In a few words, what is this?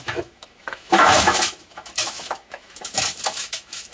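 aluminium foil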